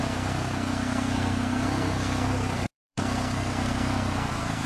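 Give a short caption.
Vehicle engine running steadily as it drives, a low, even drone.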